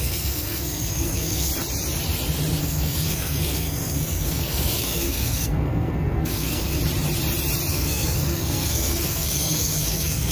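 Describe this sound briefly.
Air paint spray gun hissing steadily as it lays down the first coat of basecoat colour.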